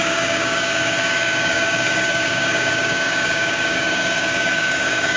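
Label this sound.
CNC router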